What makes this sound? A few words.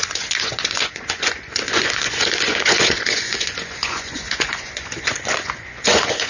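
plastic bag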